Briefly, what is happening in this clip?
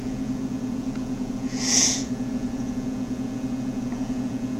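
Steady low hum of room tone.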